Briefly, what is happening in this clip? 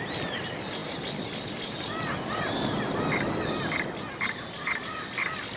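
Wild forest ambience.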